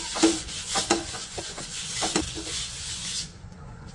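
Folded paper tissue rubbed in strokes over an oiled marble-coated nonstick frying pan, wiping the oil into a thin film. The rubbing stops about three and a half seconds in.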